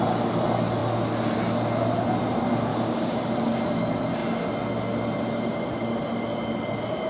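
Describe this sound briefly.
EF66 electric locomotive running light past at slow speed: steady running noise with a strong high hiss.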